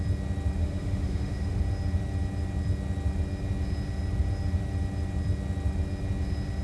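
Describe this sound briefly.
Multirotor drone's motors and propellers running steadily: a constant whine of several fixed pitches over a low rumble.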